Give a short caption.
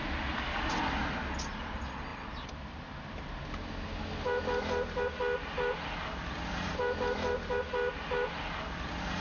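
Street traffic heard from a moving car.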